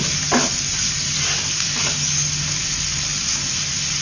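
Onion-tomato masala sizzling steadily in a non-stick kadai while a spatula stirs it, scraping the pan a few times.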